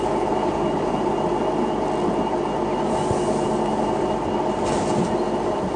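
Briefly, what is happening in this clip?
Game-drive vehicle's engine running steadily, a constant hum with several even tones and no change in pitch.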